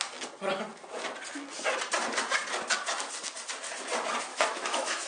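People laughing hard, in rapid pulsing bursts mixed with voices.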